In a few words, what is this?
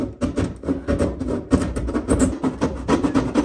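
handsaw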